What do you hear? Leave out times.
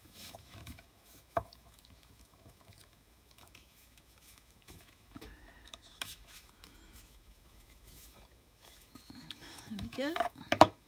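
Handling noise on a craft desk: small clicks and taps as round metal magnets are lifted off a magnetic board, with card stock sliding and rustling.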